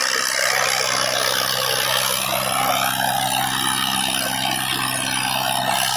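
Tractor diesel engine running steadily under load as it drags two disc harrows through the soil, a constant low hum with a broad hiss over it.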